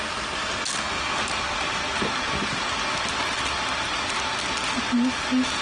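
Steady hiss of water heating in an electric hot pot set to maximum, before the boil. About half a second in comes one sharp crinkle, fitting the plastic zip bag being handled.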